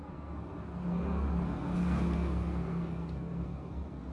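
A motor vehicle's engine humming steadily in the background, swelling about a second in and easing off near the end.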